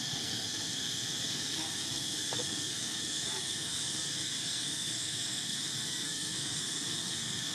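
A steady high-pitched drone of insects calling in the trees, with a faint click about two and a half seconds in.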